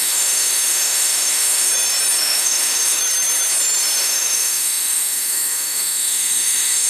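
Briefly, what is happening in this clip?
Steel wheels of loaded coal hopper cars screeching against the rails as the train rolls past: a loud, steady squeal of several shrill tones held over the rumble of the cars.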